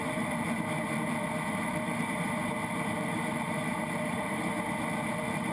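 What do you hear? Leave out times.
Citroën Saxo VTS rally car's 1.6-litre 16-valve four-cylinder engine, heard from inside the cabin at stage pace.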